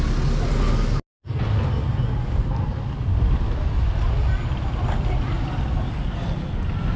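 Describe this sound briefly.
Outdoor street ambience with background voices and a motor vehicle engine running close by.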